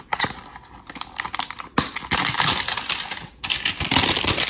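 Packaging of a trading card hanger box being torn open by hand: a few clicks and a sharp snap about one and a half seconds in, then two long bursts of crinkling and tearing.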